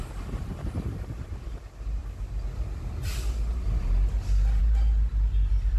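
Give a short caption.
Car cabin road noise while driving on a wet road: a steady low rumble.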